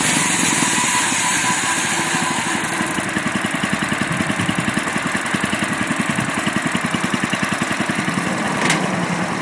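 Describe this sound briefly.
Woodland Mills HM126 portable bandsaw mill running, its gas engine droning steadily while the band blade saws through a walnut log with a dense hiss.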